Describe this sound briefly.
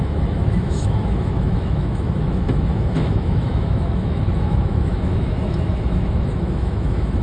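Steady low rumble of a car's tyres and engine on wet pavement, heard from inside the cabin.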